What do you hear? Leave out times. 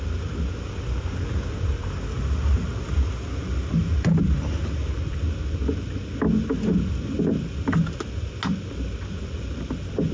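Scattered knocks and clicks of tools and parts being handled during hand repair work.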